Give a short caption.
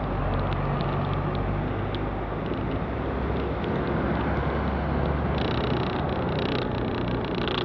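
Vehicle riding on a wet road with wind buffeting the microphone.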